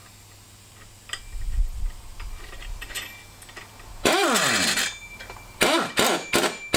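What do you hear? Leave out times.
Cordless impact wrench run in a series of short bursts, hammering bolts tight as an engine-stand bracket is fastened to the crankcase.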